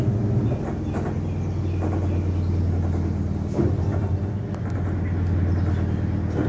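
Top-loading automatic washing machine spinning its drum during the spin stage of the cycle, a steady low hum.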